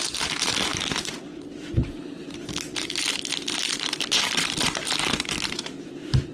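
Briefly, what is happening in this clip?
Foil wrappers of Bowman Chrome baseball card packs crinkling and tearing as they are pulled open by hand, in three spells of crackling with a few sharp clicks between.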